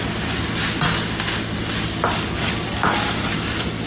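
Fried rice being stirred in a frying pan with a spatula over a soft steady sizzle, the spatula clacking sharply against the pan three times, about one, two and three seconds in.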